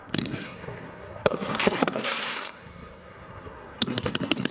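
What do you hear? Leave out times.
TROPIC TB402 'Armageddon' 122-shot fireworks battery firing.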